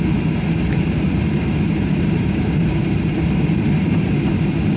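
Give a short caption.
Steady cabin noise of a Boeing 737-800 rolling on the ground: an even low rumble and hum of its CFM56 jet engines and airframe, heard from a window seat over the wing.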